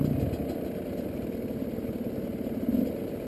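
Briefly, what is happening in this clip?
Off-road dirt bike engines running at low speed on a steep rocky climb.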